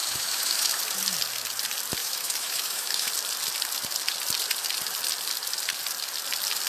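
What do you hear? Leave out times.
Heavy rain pouring down on a flooded dirt street: a steady hiss of drops falling into standing water.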